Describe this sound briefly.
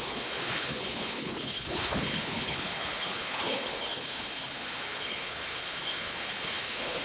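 Self-serve car wash pressure wand spraying water onto a car: a steady hiss that swells and fades as the spray moves, with a faint high beep repeating on and off.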